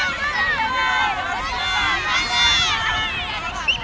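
Many high-pitched children's voices shouting and cheering at once, overlapping throughout, with a low rumble underneath.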